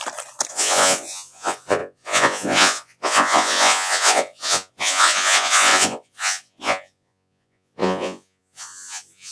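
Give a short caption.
Plastic shrink-wrap being cut and torn off a hockey card box, the cardboard lid opening and foil card packs rustling in a series of crinkling bursts.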